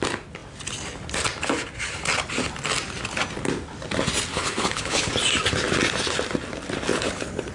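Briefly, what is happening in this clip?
Clear plastic packaging around a plastic tray of mochi ice cream crinkling and crackling in bursts as it is cut open with scissors and handled.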